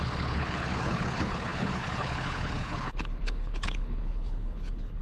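Ram rollback tow truck's engine idling, heard beside the truck under a broad rush of noise. About three seconds in, the sound changes to a low steady hum from inside the cab, with a few sharp clicks.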